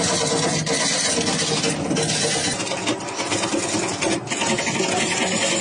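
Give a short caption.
A metal tool scraping rust off a heavily rusted revolver frame, in short rough strokes.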